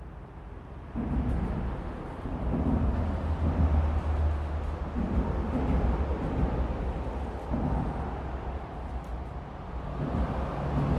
Grunewald, Berlin, Germany - Under the motoway, traffic thumps over a gap in ashpalt
Fine sunny day. The sounds are close above ones head.